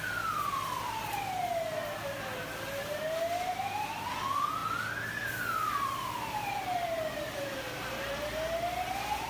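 Fire engine siren sounding a slow wail, its pitch climbing and falling in long sweeps of about five seconds each, over a steady low hum.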